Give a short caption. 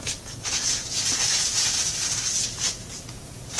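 Plastic wrapping on a set of plastic food containers rustling and crinkling under handling, with a few light knocks of hard plastic lids and containers on a wooden table.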